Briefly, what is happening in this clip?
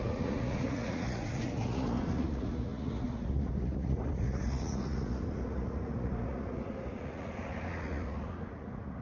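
A lorry driving past on the bridge.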